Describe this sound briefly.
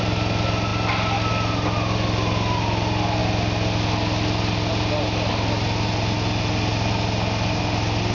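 LP-gas-powered hydraulic mold change cart running steadily as its hydraulic lift raises a loaded platform.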